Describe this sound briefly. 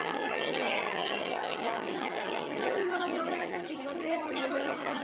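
Many guests at a dinner table talking at once: a steady, unbroken chatter of overlapping voices.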